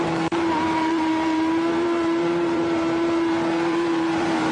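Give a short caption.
Sport motorcycle engine running at high revs, heard from the rider's seat.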